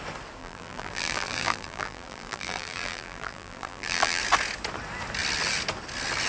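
BMX freewheel hub ratcheting as the bike coasts: spells of fast clicking, short at first, then longer and more frequent from about three and a half seconds in.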